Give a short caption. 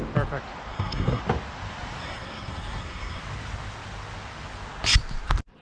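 A few light knocks and handling noises of a wooden 2x4 stake against the steel side of a dump trailer, over steady outdoor background noise.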